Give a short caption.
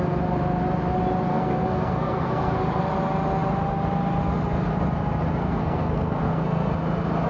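A vehicle's engine running steadily on the road, with road and wind rumble.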